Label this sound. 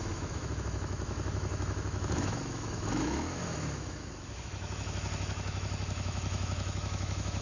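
motorcycle engine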